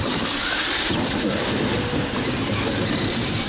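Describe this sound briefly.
Radio-controlled monster trucks running flat out across a dirt track, their motors whining high.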